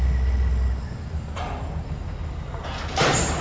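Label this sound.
demolition machinery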